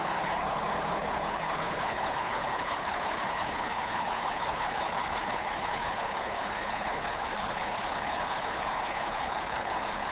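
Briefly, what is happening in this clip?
Caterpillar 980C wheel loader's diesel engine running steadily.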